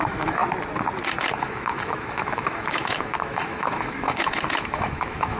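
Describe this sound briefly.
Hooves of thoroughbred racehorses walking on a paved path, a steady clip-clop of steps, with voices murmuring in the background.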